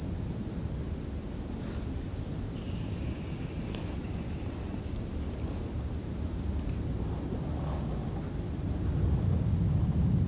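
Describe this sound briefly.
Chorus of insects giving a continuous, high-pitched shrilling that holds steady without a break.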